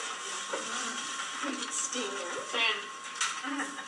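Several people talking at once and indistinctly in a small room, no single voice standing out.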